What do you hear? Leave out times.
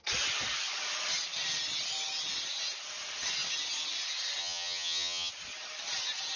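Angle grinder with an abrasive cut-off wheel cutting through two bolted-together steel plates, a harsh steady hiss.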